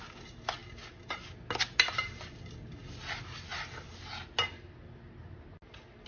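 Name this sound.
spoon stirring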